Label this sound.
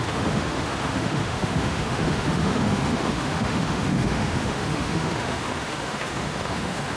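rain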